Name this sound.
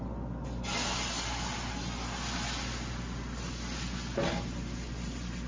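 frying pan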